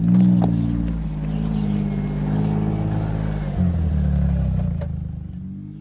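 John Deere Gator petrol utility vehicle's engine running and revving as it drives over rough grass, changing pitch as the throttle varies. It grows fainter near the end as the vehicle moves away.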